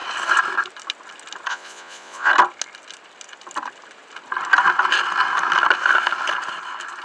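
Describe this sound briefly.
Underwater sound from a camera mounted on a speargun.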